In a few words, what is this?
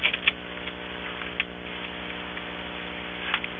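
hum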